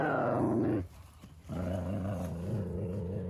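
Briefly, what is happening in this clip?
Ocelot growling in long, rough bouts.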